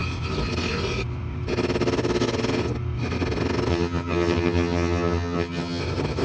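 Wood lathe running with a steady hum while a turning tool cuts the spinning red ash blank, making a continuous scraping that breaks off briefly twice as the tool comes off the wood.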